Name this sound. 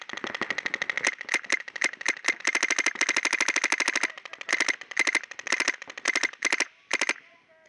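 paintball marker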